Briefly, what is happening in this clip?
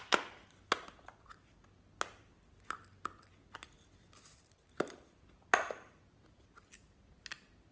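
Plastic packets crinkling and rustling as glitter and beads are poured from them.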